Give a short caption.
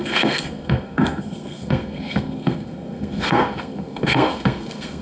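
A cleaver chopping raw potatoes on a wooden cutting board.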